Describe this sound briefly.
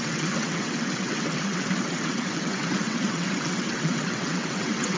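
Steady rain, an even unbroken hiss of falling water with no separate drops or breaks standing out.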